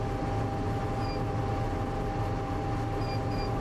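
Combine harvester running with its threshing drum, fan, cutter bar and reel all engaged: a loud, steady drone with a steady high whine over it. A few faint short chirps sound about a second in and twice near the end.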